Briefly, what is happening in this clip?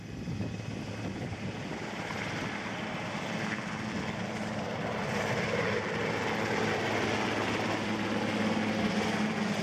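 Sikorsky S-61N helicopter, with twin turboshaft engines and a five-blade main rotor, lifting off and flying low overhead.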